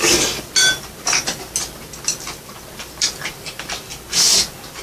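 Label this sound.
dog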